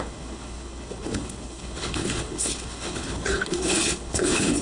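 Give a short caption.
Metal screw lid being twisted onto a glass mason jar: repeated scraping and clicking of the metal lid against the glass rim and threads.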